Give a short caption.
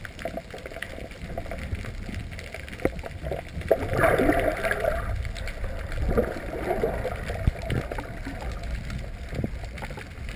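Muffled water noise picked up by a camera in a waterproof housing during a spearfishing dive.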